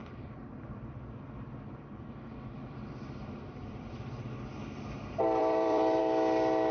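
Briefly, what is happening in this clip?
Diesel freight locomotive horn sounding for a grade crossing: a long blast, a short one and another long blast.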